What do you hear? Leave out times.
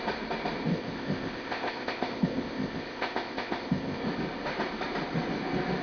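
A Trenord double-deck electric regional train passes over a level crossing, its wheels clattering over the rail joints in a rapid clickety-clack.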